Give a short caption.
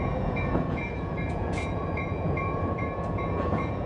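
Slow freight train passing: a diesel locomotive's steady rumble over hopper cars rolling by.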